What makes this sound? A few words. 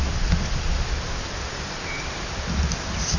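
wind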